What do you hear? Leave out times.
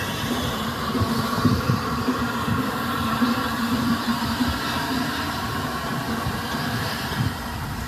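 LNER A3 Pacific steam locomotive Flying Scotsman moving slowly, with a steady hiss of steam over a low, even hum.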